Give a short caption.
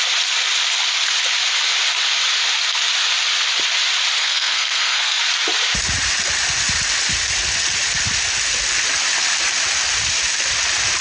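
Steady splashing rush of a thin waterfall falling into a shallow rocky pool, slowly getting louder.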